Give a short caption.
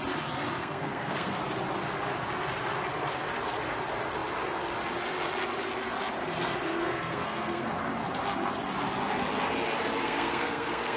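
Several stock car engines running at racing speed around a short oval, their pitch rising and falling as the cars go through the turns and down the straights.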